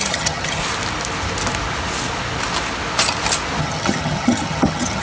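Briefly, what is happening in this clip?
Scattered light clicks and taps.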